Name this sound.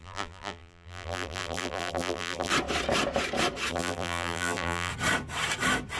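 hand saw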